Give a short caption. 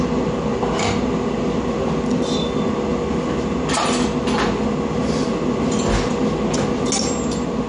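A metal fork and spoon knock and scrape against a frying pan as rice noodles are tossed and mixed in it.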